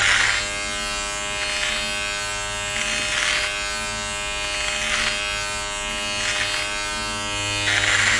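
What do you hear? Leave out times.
Electric body trimmer with a comb guard buzzing steadily as it is stroked up through beard hair.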